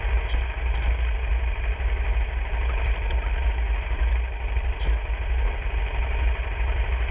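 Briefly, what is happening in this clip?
Honda CRF250 dirt bike's single-cylinder four-stroke engine running steadily while riding, under heavy wind noise on the microphone, with a few faint knocks from the bumpy dirt road.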